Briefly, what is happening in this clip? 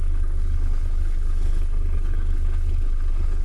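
Toyota Hilux Vigo pickup's engine heard from a hood-mounted camera while driving through soft sand dunes: the revs rise and fall in three surges over a heavy, uneven low rumble.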